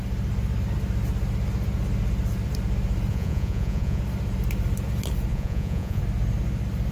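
Heavy truck engine idling steadily, a low even rumble, with a couple of light clicks a little past the middle.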